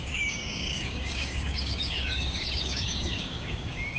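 A chorus of small birds chirping and singing at once, many short high chirps and trills overlapping, over a low rumble.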